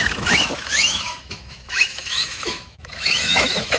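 Losi LMT Grave Digger RC monster truck's brushless electric motor whining up in short throttle bursts: several quick rising whines in the first second, then more in the second half.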